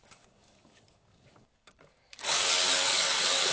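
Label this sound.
power tool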